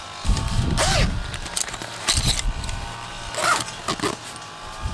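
Rustling and knocking as a plastic food container and a wooden spoon are taken out of an insulated cooler bag packed with plastic-wrapped ice packs, in several short bursts.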